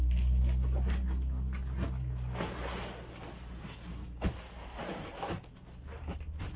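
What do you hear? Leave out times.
A large cardboard box scraping and rustling as it is pulled out and lifted, with scattered knocks and clicks.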